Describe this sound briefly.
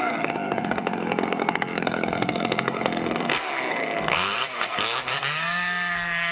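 Chainsaw running at high revs while cutting through a felled coconut palm trunk. Its pitch sags repeatedly as the chain bites into the wood and climbs back between cuts, with a few longer stretches of steady cutting.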